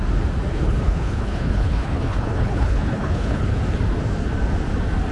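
Steady city street background noise, mostly a low rumble of road traffic on the adjacent street, with no single event standing out.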